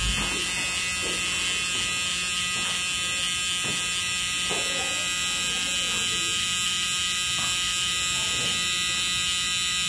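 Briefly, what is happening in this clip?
A permanent-makeup machine pen runs with a steady, high-pitched electric buzz while it implants pigment into an eyebrow. A few faint soft ticks come through now and then.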